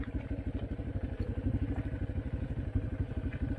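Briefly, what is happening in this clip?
Dirt bike engine running at low speed in low gear, swelling with throttle blips as it crawls over rocks, with a few sharp knocks and clatter from rocks and the bike.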